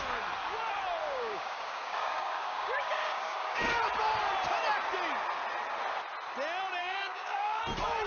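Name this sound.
body slam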